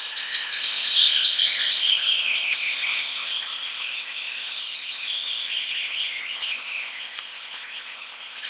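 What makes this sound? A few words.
songbird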